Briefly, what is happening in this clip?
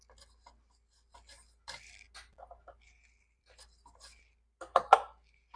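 Scratching and rubbing by hand on the Hyundai Xcent smart key module's circuit board, in short, irregular strokes broken by small clicks and taps.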